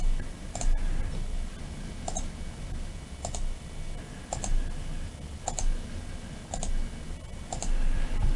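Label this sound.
computer mouse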